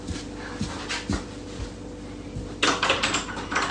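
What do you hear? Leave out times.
A room door being opened.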